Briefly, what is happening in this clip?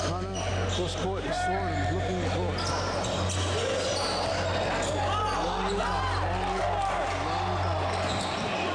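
Basketball dribbling and bouncing on a hardwood gym floor during live play, with players' shouts and spectators' voices ringing in a large hall.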